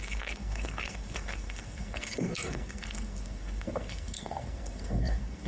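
Close-miked chewing and wet mouth sounds, then sips and swallows from a glass, heard as scattered small clicks and smacks.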